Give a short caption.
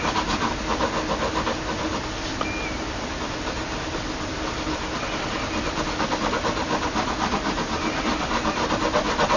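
Drawing tool scratching back and forth on paper in quick, even shading strokes, laying in a dark tone.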